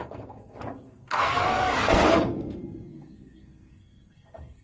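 Cordless impact wrench running in one loud burst of about a second, driving home a nut on the fuel tank's mounting bracket. A few light clicks of handling come before it.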